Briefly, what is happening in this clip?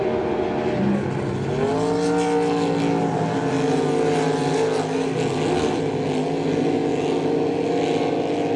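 Supercharged 6-litre race boat engines running hard at high revs.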